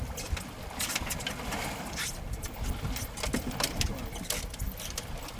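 Wind buffeting the microphone aboard a small fishing boat in choppy water: an uneven low rumble, broken by scattered sharp knocks and rustles.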